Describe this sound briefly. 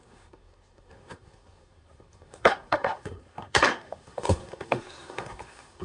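Cardboard shipping box being opened by hand.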